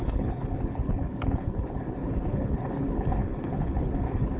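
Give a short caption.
Riding noise of a bicycle on a paved path: wind rushing over the bike-mounted camera's microphone, with tyre rumble underneath.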